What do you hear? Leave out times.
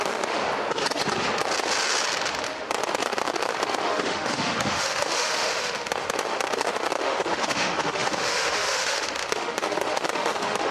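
Fireworks display finale-style barrage: a dense, unbroken run of shell bangs and crackling.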